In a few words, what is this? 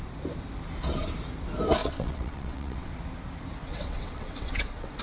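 gas strut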